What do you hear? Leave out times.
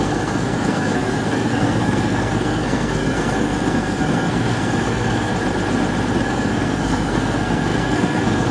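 Class 222 Meridian diesel multiple unit's underfloor diesel engines idling at the platform: a steady, even hum with several constant tones that does not change.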